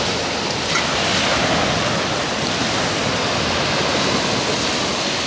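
Small waves breaking and washing up a pebble beach in a steady surf hiss, with a short sharp click about half a second in.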